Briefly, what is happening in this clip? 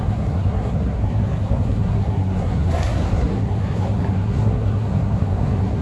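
Interior sound of a VDL SB200 Wrightbus Pulsar 2 single-deck bus on the move: a loud, steady low engine drone with road noise and a few faint rattles.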